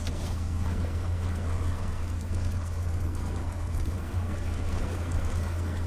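Small outboard motor running steadily at low speed as it pushes an aluminium fishing boat slowly along, giving an even low hum.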